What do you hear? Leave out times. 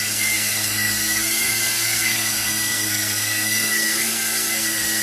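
Small Silverlit RC toy helicopter flying.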